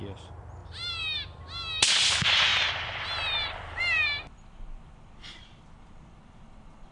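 A single gunshot about one and a half seconds in, a sharp crack followed by a rolling echo. Bursts of short, high, downward-sliding yelps come just before it and again after it. Another sharp crack comes near the end.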